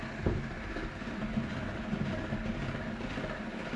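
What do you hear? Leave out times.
Electric hand mixer running steadily, its beaters working a dough as more flour goes in.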